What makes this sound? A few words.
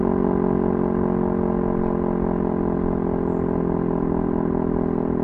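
siren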